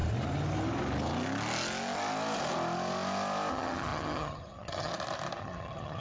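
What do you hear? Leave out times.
Audi RS6 C7's twin-turbo V8 through a Milltek straight-pipe exhaust, very loud, revving and accelerating hard several times. Each pull rises and falls in pitch, partly echoing in a road tunnel.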